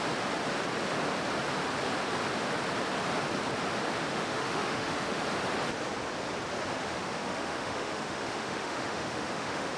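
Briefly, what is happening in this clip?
Mountain river rushing over boulders and through white-water rapids.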